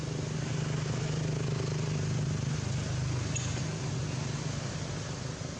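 Steady low engine hum that swells a little in the middle, with one faint clink about three seconds in.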